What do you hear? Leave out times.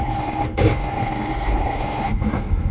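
Rebar bending machine bending a steel bar.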